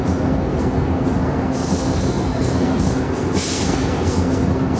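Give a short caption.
BNSF diesel locomotives running.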